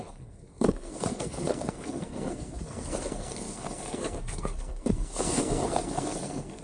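Snowboard sliding and scraping over snow during a run, with wind rushing over the camera microphone; a couple of sharp knocks about one second and five seconds in. The sound cuts off suddenly just before the end.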